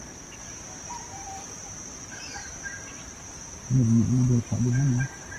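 Steady high-pitched drone of insects, typical of crickets. About three and a half seconds in, a person's low voice sounds briefly, twice, over it.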